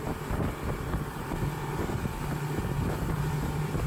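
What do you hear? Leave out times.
A 75 hp Honda four-stroke outboard running steadily at towing speed, with the wake rushing behind the boat and wind buffeting the microphone.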